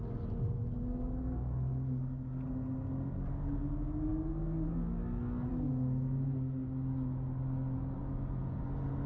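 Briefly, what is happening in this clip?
BMW car's engine heard from inside the cabin at speed on a race track. It holds a steady note for stretches and climbs under acceleration, with sharp drops in pitch at gear changes a few times, over constant tyre and road rumble.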